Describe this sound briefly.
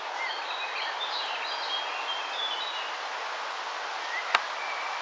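Small birds chirping and twittering in short high notes, scattered over a steady outdoor background hiss.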